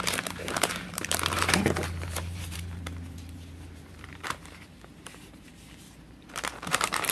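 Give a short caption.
Clear plastic packaging crinkling and rustling as craft ribbons are handled, in irregular bursts.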